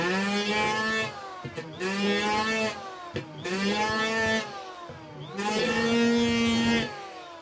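LOTUS 580-watt electric hand planer cutting a hardwood beam in five short passes about two seconds apart. On each pass the motor's pitch sags as the blades bite into the wood and climbs back as the cut ends.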